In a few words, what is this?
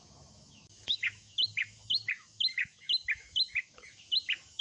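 shrike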